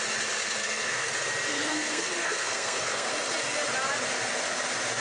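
Handheld round-knife electric cloth cutter running steadily while cutting strips of fabric, a continuous even motor noise.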